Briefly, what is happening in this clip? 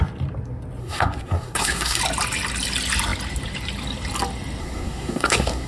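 A chef's knife cutting through shishito peppers and raw potato on a wooden cutting board.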